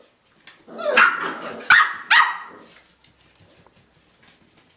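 Irish Jack Russell Terrier puppies barking in play: three sharp, high yaps in quick succession about a second in.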